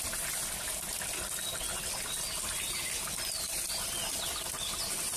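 Chicken curry boiling in an open pot over a wood fire: a steady hiss with light crackling ticks. A few faint bird chirps come and go.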